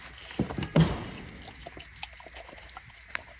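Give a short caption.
Dog gnawing a raw meaty bone on a wooden plank floor.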